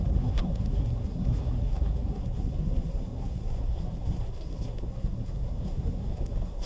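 Car driving along, a steady low rumble of engine and road noise, with a couple of faint short clicks.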